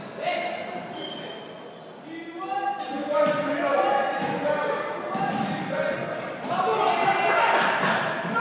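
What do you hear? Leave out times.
Basketball being dribbled on a wooden gym floor with short high squeaks, under players and spectators calling out, all echoing in a large hall.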